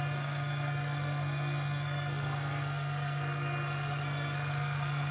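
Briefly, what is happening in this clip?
Turbine Otter's GE H80 turboprop engine and propeller idling steadily with a strong low hum and a higher whine.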